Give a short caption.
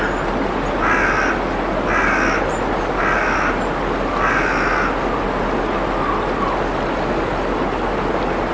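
Water rushing steadily over a river weir.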